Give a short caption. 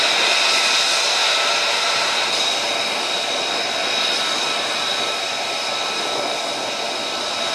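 Jet engines of a column of taxiing F-35 fighters and large transport jets: a steady rush of engine noise with a high turbine whine of several held tones.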